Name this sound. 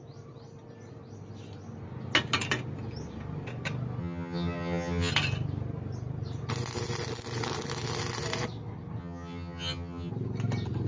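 arc welder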